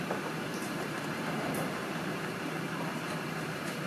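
Steady fan-like whirring noise, with a few faint ticks as a carbon fibre trim panel is handled and pressed onto a car's tailgate.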